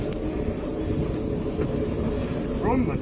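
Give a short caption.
A boat engine running steadily, with wind and sea noise.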